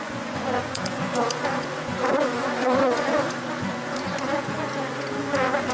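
Honeybees buzzing in a steady swarm around an open hive, the colony more defensive than usual. Single bees fly close past with louder, wavering buzzes about two and two and a half seconds in.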